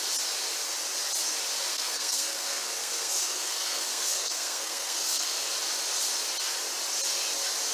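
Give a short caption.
Hose-fed paint spray gun hissing as primer is sprayed onto a cabinet panel.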